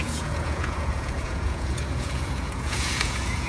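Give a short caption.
Seared T-bone steak sizzling as it is lifted out of a wood-fired oven onto a metal baking tray, with a few sharp knocks from the tongs and tray.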